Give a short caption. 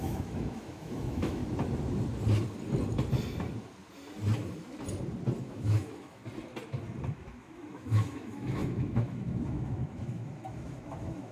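Keihan electric trains running through a station: a dense rumble builds up.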